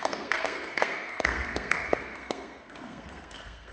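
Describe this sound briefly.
Table tennis ball clicking repeatedly off rubber bats and the table, ringing in a large reverberant hall, with occasional dull thuds.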